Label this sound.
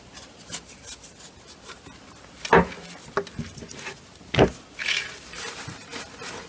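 pull starter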